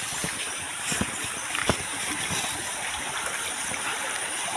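Small stream running steadily, with a few soft footsteps on grass.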